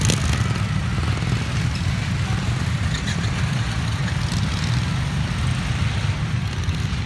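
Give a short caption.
Several racing ride-on lawn tractor engines running together, a steady low drone.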